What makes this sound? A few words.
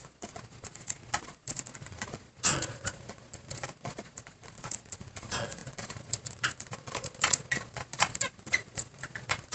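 cage birds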